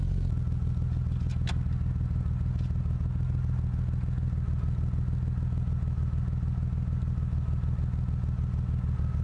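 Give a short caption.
BMW E36 M3's straight-six engine idling steadily, with a faint steady high whine over the low rumble.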